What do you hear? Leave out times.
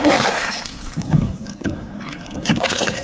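Hooked peacock bass thrashing and splashing at the surface beside a kayak.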